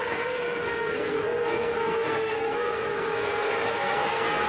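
Winged 600cc micro sprint cars running laps on a dirt oval, their motorcycle engines making a continuous loud drone whose pitch wavers slightly.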